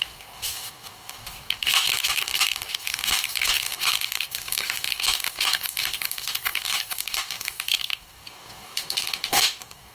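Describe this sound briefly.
A small plastic Nerf pocket blaster and its foam darts handled and loaded by hand.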